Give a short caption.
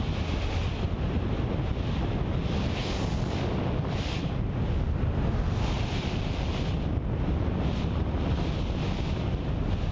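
Freefall wind rushing over the camera microphone during a tandem skydive: a loud, steady roar.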